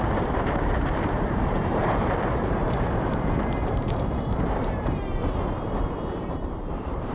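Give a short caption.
Strong wind rumble on the microphone.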